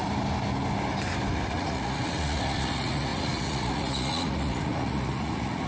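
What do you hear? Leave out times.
Hidromek 230LC tracked excavator's diesel engine and hydraulics running steadily under working load while it digs and dumps sand.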